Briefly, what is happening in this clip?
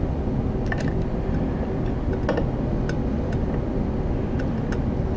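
Small scattered clicks and taps of metal microscope parts being handled and adjusted by hand, with a few louder knocks, over a steady low hum.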